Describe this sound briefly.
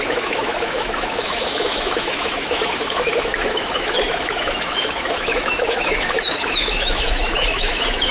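Steady running water like a stream.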